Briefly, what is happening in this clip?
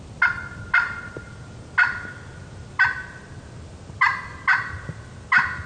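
Seven sharp, loud turkey call notes in uneven groups. Each note breaks off quickly into a short ringing tail.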